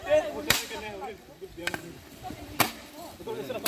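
Hammer nailing two planks of a wooden cross together: four sharp blows about a second apart, with voices talking in between.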